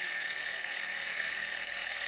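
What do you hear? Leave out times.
Small hot-air Stirling engines running steadily, a continuous mechanical whir with a constant high whine.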